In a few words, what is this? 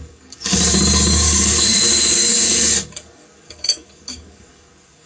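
cordless drill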